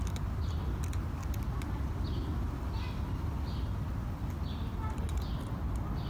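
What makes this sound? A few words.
cat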